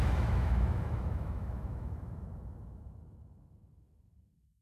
Sound effects > Other
Cinematic Rising Hit
movie, rising, cinematic, trailer, impact